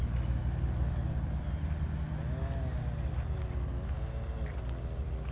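Radio-controlled model airplane's .46-size engine buzzing in flight, its pitch swelling and falling as the plane passes and turns, over a steady low rumble.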